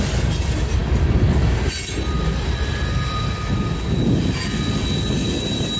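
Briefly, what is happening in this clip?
Loaded coal hopper cars of a freight train rolling past close by with a steady, heavy rumble of steel wheels on rail and some clacking over rail joints.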